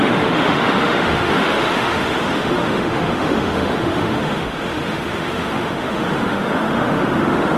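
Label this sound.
ocean waves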